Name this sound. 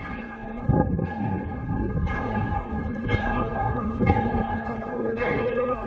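church bell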